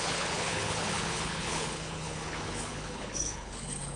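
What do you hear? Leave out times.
Alexander Dennis Enviro200 bus's diesel engine running, heard from inside the saloon, its pitch stepping up and down as the bus moves off and changes speed.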